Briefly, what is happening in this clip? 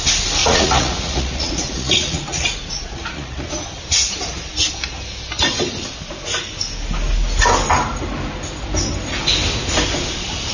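Automatic rapid test kit assembly machine running.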